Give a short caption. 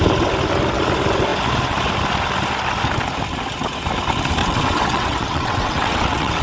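Small motorcycle's engine running steadily while riding, heard from the handlebars along with riding noise.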